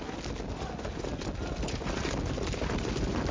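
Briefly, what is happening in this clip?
Hoofbeats of harness-racing pacers pulling sulkies on the dirt track, growing steadily louder as the field comes up behind the mobile starting gate.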